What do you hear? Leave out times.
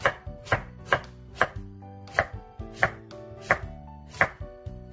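Chef's knife chopping on a wooden cutting board, slicing Korean radish.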